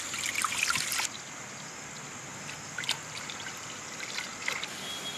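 Milk pouring in a steady stream from a steel bowl into a heavy iron kadai, splashing against the pan. It is louder for about the first second, then drops suddenly to a fainter trickle.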